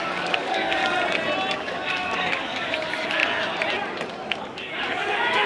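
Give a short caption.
Baseball stadium ambience.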